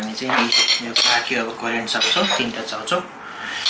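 Metal tongs clinking and scraping against a non-stick frying pan as noodles are lifted out and served, with a few sharp clacks, the loudest near the end.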